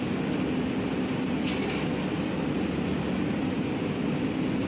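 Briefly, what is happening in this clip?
Steady low rumbling room noise of a small performance hall.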